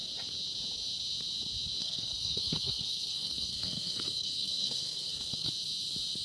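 Steady, high-pitched insect chorus, with faint, irregular low pops and rumbles beneath it; it fades out near the end.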